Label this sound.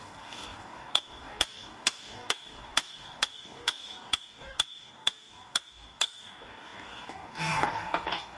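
hammer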